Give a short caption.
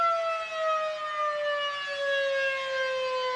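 Model 5 outdoor warning siren sounding a steady tone.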